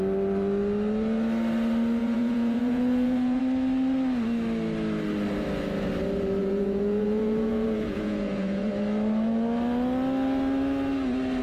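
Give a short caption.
Inline-four sportbike engine running under way, its pitch climbing and easing off slowly as the throttle opens and closes, with a few sudden drops in pitch along the way.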